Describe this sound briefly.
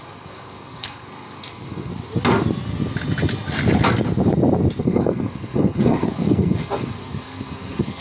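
Linde R14 electric reach truck working, its drive and hydraulic lift running in swells as the forks go under a steel stillage and raise it, with several sharp metal knocks as the forks strike the box.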